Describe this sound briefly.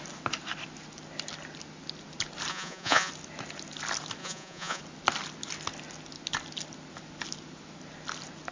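Hands mixing pieces of raw pollock fillet with starch in a plastic bowl: soft, irregular wet squelches and clicks as the sticky fish pieces are turned over and pressed together.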